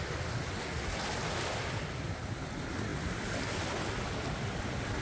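Small waves washing in over a shallow pebbly shore, the wash swelling a couple of times, with wind rumbling on the microphone.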